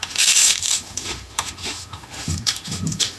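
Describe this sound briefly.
Close-miked eating with the hands.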